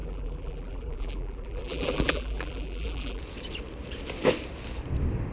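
Filled plastic rubbish bags rustling and crinkling as they are grabbed and handled, with one sharp click about four seconds in and a dull thump just after, over a steady low rumble.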